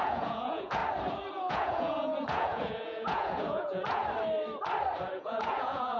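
A large crowd of men beating their chests in unison (matam), one sharp massed slap about every 0.8 s, over many male voices chanting the noha together.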